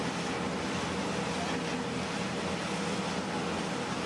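Fast boat's engines running steadily at speed, a constant drone under the rush of churning wake and spray.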